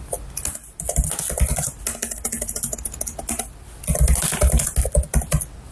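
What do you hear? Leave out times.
Typing on a computer keyboard.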